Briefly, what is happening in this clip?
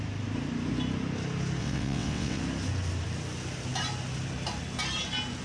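Noodles sizzling on a large flat iron griddle as a slotted metal spatula tosses and spreads them.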